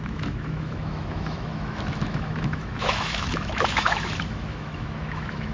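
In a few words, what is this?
fish splash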